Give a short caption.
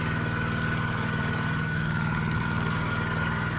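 Kubota walking tractor's single-cylinder diesel engine running steadily at an even speed while the tractor pulls a loaded rice trailer through mud.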